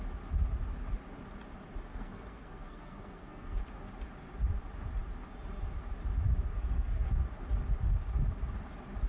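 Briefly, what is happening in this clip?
Handling noise as a plastic word-game board is held and moved right at the phone's microphone: irregular low rumbles and bumps over a steady hiss, with a few faint clicks as plastic letter tiles are fitted into the board.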